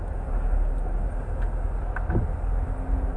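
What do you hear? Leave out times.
Car interior noise while driving on a wet street: a steady low rumble of engine and tyres.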